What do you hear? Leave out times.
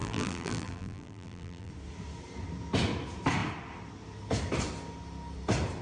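Pneumatic coil roofing nailer firing nails through asphalt shingles.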